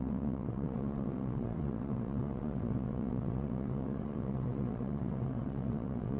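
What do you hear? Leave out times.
Tōkaidō Shinkansen train running at speed, heard from inside the passenger cabin: a steady rumble of running noise with a constant low hum.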